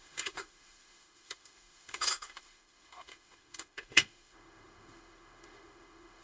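Dishes and utensils being handled after a meal, heard as scattered light clinks and knocks with one sharp click about three and a half seconds in. A faint steady hum sets in shortly after that.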